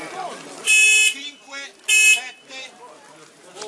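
Two short horn blasts about a second apart, each lasting about a third of a second, loud and buzzy on one steady pitch.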